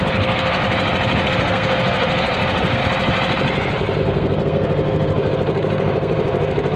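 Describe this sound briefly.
Small wooden boat's engine running steadily under way, a fast, even knocking beat.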